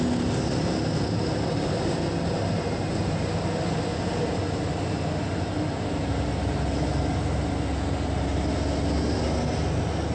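Sany dump truck's diesel engine and tyre noise heard inside the cab while driving along. The low engine drone grows stronger about halfway through.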